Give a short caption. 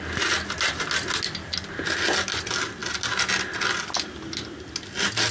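Metal pizza-cutter wheel rolling through a crisp pan-baked pizza crust on a wooden board: a run of faint, irregular crunching clicks, the sound of a base that has baked crunchy.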